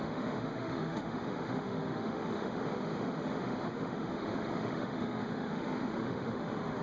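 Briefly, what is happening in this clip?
Heaters and fans of a bed bug heat treatment running, a steady, even rush of blown air that does not change.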